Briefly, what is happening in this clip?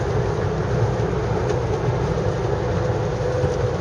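Steady engine and tyre noise heard inside the cab of an Iveco Daily light truck cruising on tarmac, with a steady hum running through it.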